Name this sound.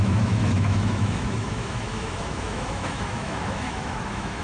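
room ambience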